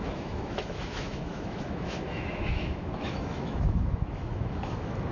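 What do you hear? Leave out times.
Handling noises at an open electrical panel: scattered clicks and knocks as wiring and a circuit breaker are moved by hand.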